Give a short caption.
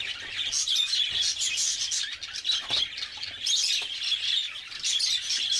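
Pet budgerigars chirping and chattering continuously.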